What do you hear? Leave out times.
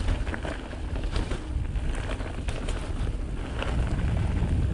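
Wind rushing over the camera microphone as a Giant Trance Advanced mountain bike descends a dirt trail fast, with knobby tyres rumbling and the bike clattering sharply over rocks and roots.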